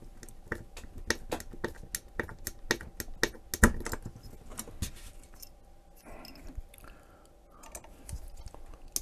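A small screwdriver turning a tiny screw into a plastic cable clamp on a model truck's chassis beam, giving quick, irregular clicks and ticks of metal on plastic. The clicking is dense for about six seconds, then thins to a few scattered taps.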